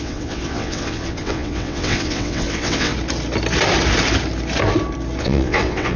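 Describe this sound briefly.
Kitchen handling sounds: a pot and food being moved about.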